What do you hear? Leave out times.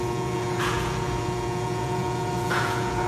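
Ransome 50P-A welding positioner's electric drive running, a steady hum of motor and gearing.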